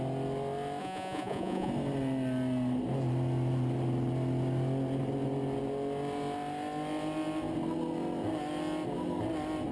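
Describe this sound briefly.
1972 Triumph GT6 race car's two-litre straight-six engine under hard racing load, heard from inside the cockpit. The note climbs steadily as it pulls and falls sharply a few times along the way.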